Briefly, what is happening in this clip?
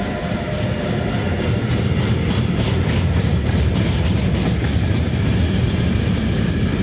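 A freight train of loaded steel-coil wagons, hauled by a Bombardier Traxx E186 electric locomotive, passes close by. The wheels clickety-clack evenly over the rails.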